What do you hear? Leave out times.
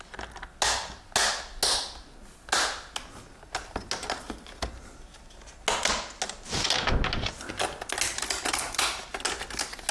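The plastic snap clips of an HP 17-x laptop's display bezel clicking loose as the bezel is pried off by hand.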